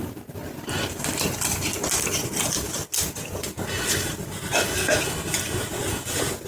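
Carving knife taking short slicing cuts into silver birch while shaping a ladle bowl: a few faint, scattered scraping strokes, the clearest in the middle and latter part.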